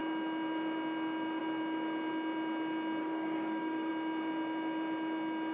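Evidential breath-test instrument sounding one steady tone while a person blows hard into its mouthpiece, over the rush of the breath. The tone shows that the machine is taking the second breath sample.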